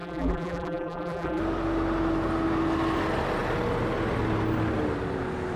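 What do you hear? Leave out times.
Motor traffic passing close by.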